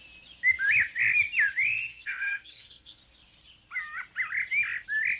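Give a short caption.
A songbird singing.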